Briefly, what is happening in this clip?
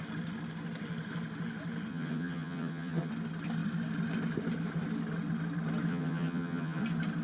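Engine of a tube-frame off-road buggy running at low, steady revs as it crawls down a steep wooded bank, with a few sharp cracks along the way.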